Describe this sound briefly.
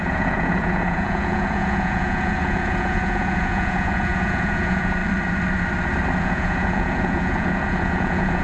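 Cruiser motorcycle engine running steadily while riding at road speed.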